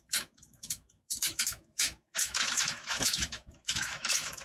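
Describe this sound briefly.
Black plastic insulating film crackling and crinkling in irregular bursts as it is peeled off a laptop motherboard.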